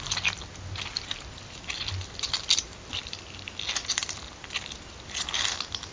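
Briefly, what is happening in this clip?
A hand squelching through a bowl of sugared cherries sitting in their juice. The wet squishing comes in several short bursts as the cherries are scooped up.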